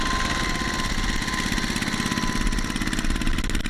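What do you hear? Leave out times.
A two-wheel walking tractor's single-cylinder diesel engine running steadily while pulling a trailer loaded with sacks of rice.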